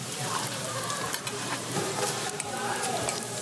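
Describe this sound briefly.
Hotteok (Korean sweet pancakes) sizzling in oil on a flat griddle. Scattered clicks and scrapes come from metal utensils on the hot plate.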